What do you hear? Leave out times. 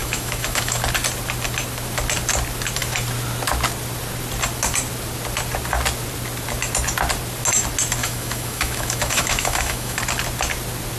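Typing on a Key Tronic Ergoforce KT2001 rubber-dome keyboard: rapid key presses in bursts with short pauses between, over a low steady hum.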